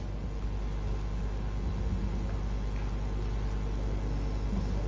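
Steady low rumble and hum with faint background noise: the room tone of a large hall picked up through the microphones.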